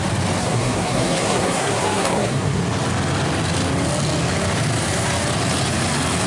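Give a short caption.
Many demolition derby car engines running and revving hard together, rising and falling in pitch again and again, with a few sharp bangs of cars crashing into one another.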